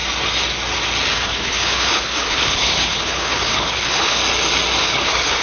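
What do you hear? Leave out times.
Welding on a joint of a square-tube steel frame: the torch runs continuously with a steady hiss and fine crackling.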